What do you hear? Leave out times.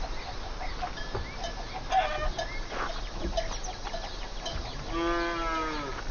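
Farmyard animal sounds: hens clucking in short, repeated calls.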